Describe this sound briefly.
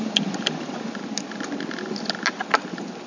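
Screwdriver and fingers working the screws of a small Walbro carburetor on a brush cutter's two-stroke engine: scattered sharp metallic clicks and taps.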